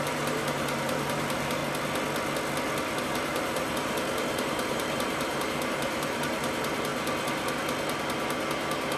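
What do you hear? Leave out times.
Vertical milling machine running steadily.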